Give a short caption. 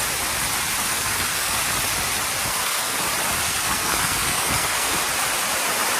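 Fast white water rushing steadily.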